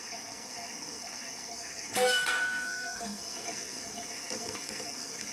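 A single air rifle shot about one and a half seconds in: a sharp report with a brief ringing tone, then a fainter click. Insects buzz steadily at a high pitch throughout.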